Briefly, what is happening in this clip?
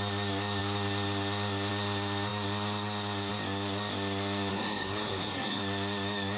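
Small engine of a CY80 walk-behind power tiller running steadily at working speed as its rotary tines till soil.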